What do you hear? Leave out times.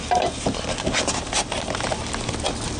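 Scattered clicks and knocks of hydraulic quick-connect fittings being handled and pushed together as the loader hoses are coupled to the tractor.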